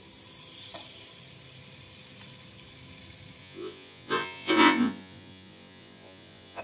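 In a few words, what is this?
frying onions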